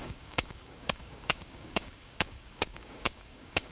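Steel striker struck repeatedly down a piece of flint: about nine sharp, short strikes, roughly two a second, throwing sparks onto a scrap of char cloth to catch an ember.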